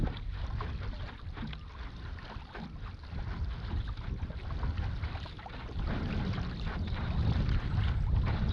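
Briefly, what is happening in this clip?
Water splashing and bubbling in the wake of a stand-up paddleboard as it moves over calm sea, with gusts of wind buffeting the microphone.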